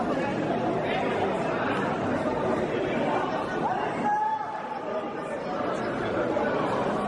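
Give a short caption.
Continuous hubbub of many people talking and calling out at once, echoing in a large sports hall.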